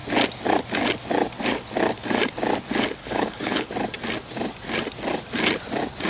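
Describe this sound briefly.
Bow drill being worked slowly with light pressure.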